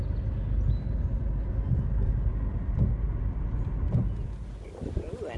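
Low, uneven rumble of a pickup truck's engine at a boat ramp, fading near the end.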